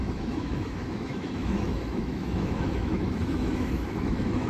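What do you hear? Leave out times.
Mixed freight cars of a manifest train (autoracks, a covered hopper, tank cars) rolling steadily past through a grade crossing: a continuous rumble with wheels clattering over the rails.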